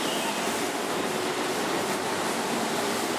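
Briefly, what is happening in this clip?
Keihan 6000-series electric train pulling away from a station platform. Its 33-year-old traction motors whine in a rising pitch as it gathers speed, over the rumble of the wheels on the rails.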